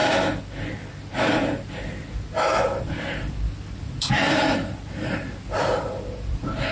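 A man breathing hard from exertion partway through a 50-rep barbell squat set: faint, short, sharp breaths about once a second, with a stronger gasp about four seconds in.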